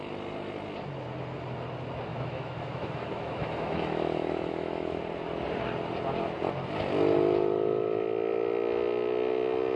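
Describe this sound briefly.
Suzuki Raider 150's single-cylinder four-stroke engine, heard from the rider's seat, accelerating under throttle.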